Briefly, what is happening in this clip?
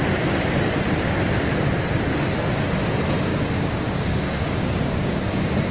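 Surf breaking and rushing at a river-mouth bar in rough sea, with wind on the microphone.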